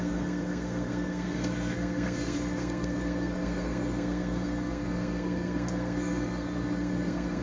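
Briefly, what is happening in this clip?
Steady hum of a running reef aquarium's pump and equipment, with a few faint, short, high chirps now and then.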